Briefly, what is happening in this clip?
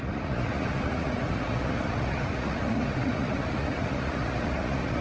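Steady cabin noise inside a car with its engine running.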